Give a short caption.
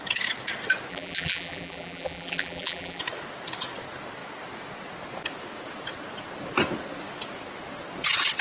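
Typing on a keyboard with round, typewriter-style keycaps.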